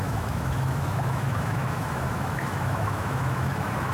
Jackson Marsh State Wildlife Area, Wisconsin, USA - Jackson Marsh - Site of July 2012 fuel pipeline leak
Gurgling creek beneath massive temporary timber roadway, constructed atop frozen marsh. Pipeline leak repair to start this week. The site still smelled of gasoline, of which 54,600 gallons spilled in July 2012. Buckeye LLP owns this line, which runs from East Chicago, Indiana, to Milwaukee and Green Bay. Pipeline contains gasoline, jet fuel, and diesel lines.
Wisconsin, United States of America